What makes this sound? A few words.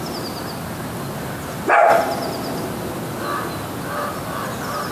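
barking animal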